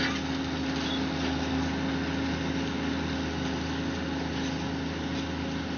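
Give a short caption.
New Holland TM 175 tractor's six-cylinder diesel engine running steadily under load while pulling a reversible plough through the field.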